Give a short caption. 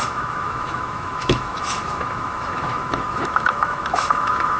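Maltese puppy lapping at a water bowl and moving about on a vinyl floor, giving scattered small clicks and taps.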